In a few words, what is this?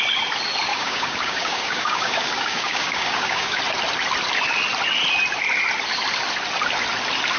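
stream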